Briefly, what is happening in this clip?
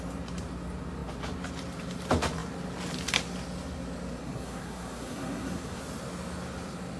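Case CX210D excavator's diesel engine running steadily while it works. Sharp knocks stand out above it.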